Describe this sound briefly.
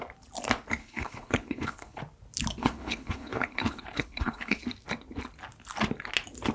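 Close-miked eating of mint chocolate ice cream cake: wet chewing and lip smacks in quick irregular clicks, with a plastic fork digging into the cake.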